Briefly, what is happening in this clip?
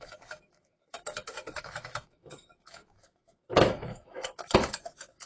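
Eggs, flour and seasoning being whisked together in a mixing bowl: rapid clicking of the utensil against the bowl, beating out the lumps of flour.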